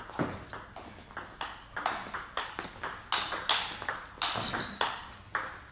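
Table tennis rally: the ball clicking sharply off the bats and the table, about three hits a second, in a steady back-and-forth rhythm.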